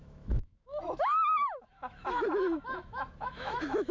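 A gasoline-soaked campfire igniting with one sudden short boom about half a second in, followed by a loud high-pitched scream and then a burst of laughter.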